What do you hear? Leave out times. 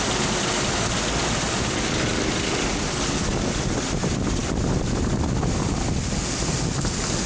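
GMC CCKW 6x6 army truck's engine running under way, heard from the cab, with its note shifting a few times as the speed changes. Wind noise on the microphone throughout.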